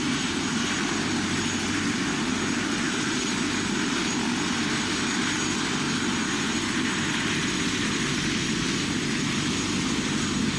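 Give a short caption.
Helicopter running on the ground with its rotor turning, a steady noise with a faint high whine.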